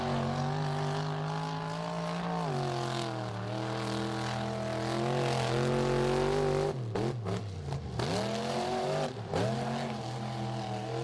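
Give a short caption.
Mega truck's engine running hard as it churns through deep mud, the revs rising and falling with the throttle.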